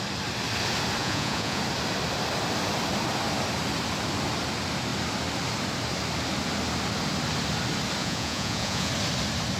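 Surf breaking and washing onto a sandy beach, a steady rushing noise that grows a little louder about half a second in.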